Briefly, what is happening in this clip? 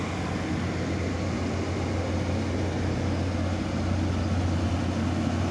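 Heavy diesel engines of trucks and a tour bus running as they labour up a steep grade and pass close by, with a vehicle horn tooting.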